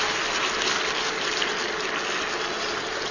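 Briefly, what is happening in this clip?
Soy-braised chicken drumsticks sizzling and bubbling in a reducing sauce in a wok while a wooden spatula stirs them.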